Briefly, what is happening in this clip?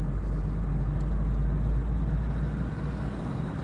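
Car interior road noise while driving: a steady low rumble of engine and tyres heard inside the cabin.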